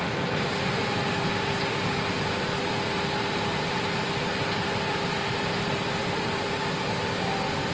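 Steady cockpit noise of an Airbus A320 taxiing onto the runway with its engines at idle: a constant even hum with a faint steady tone running through it.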